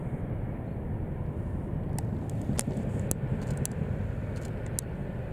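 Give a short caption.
RAF Chinook tandem-rotor helicopter flying low across the airfield and settling into a hover to land.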